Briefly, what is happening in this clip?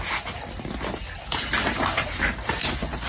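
Sheets of newspaper-style paper rustling and crinkling as a stack of pages is handled and leafed through, in irregular bursts with occasional small sharp clicks.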